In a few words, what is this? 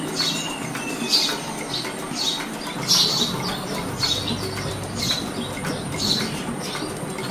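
bird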